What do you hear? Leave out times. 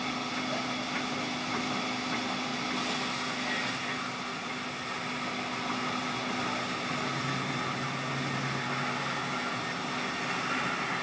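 Large belt-driven band saw running steadily as it cuts through a thick mahogany slab, its motor and blade giving a loud, even hum and whine.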